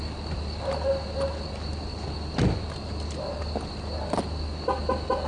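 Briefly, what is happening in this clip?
Crickets chirping in a steady high trill.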